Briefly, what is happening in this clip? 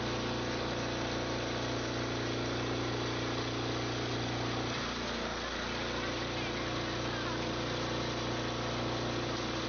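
Multi-blade chopper/shredder/grinder machine running, grinding organic material with a loud, steady mechanical drone. Its low hum drops out briefly a few times.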